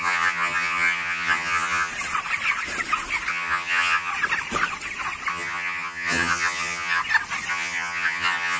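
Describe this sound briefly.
A large flock of 29-day-old broiler chickens calling continuously, a dense overlapping chatter of clucks and peeps.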